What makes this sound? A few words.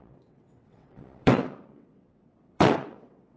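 pistol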